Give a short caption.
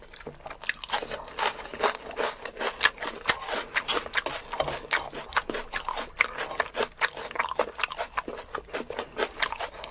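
Close-miked eating: chewing with wet mouth clicks and smacks, a dense irregular crackle of small sounds, as rice and spicy mutton curry are eaten by hand.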